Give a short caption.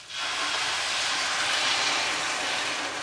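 Rice sizzling faintly in oil in a hot pan.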